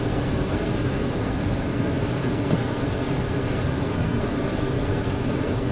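Steady cabin noise of a car moving slowly in traffic on a wet road: engine hum and tyre noise.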